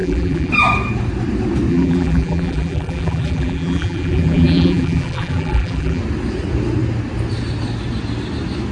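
Steady low outdoor rumble with a constant low hum underneath, and a brief sharp higher-pitched squeak about half a second in.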